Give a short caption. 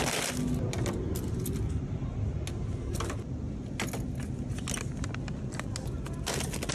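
Jangling and rattling from a shopping cart being pushed.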